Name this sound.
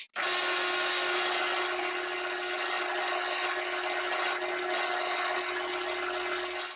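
drill press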